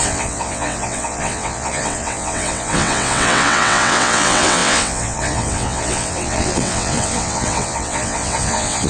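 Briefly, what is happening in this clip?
USATC S160 2-8-0 steam locomotive releasing steam.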